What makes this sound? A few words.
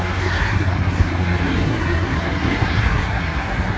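traffic noise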